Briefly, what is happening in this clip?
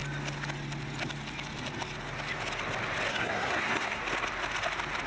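Hydraulic press crushing brittle plastic parts: continuous crackling and snapping.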